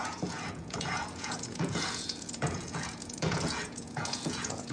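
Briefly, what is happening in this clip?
Frying pan being handled on the stovetop.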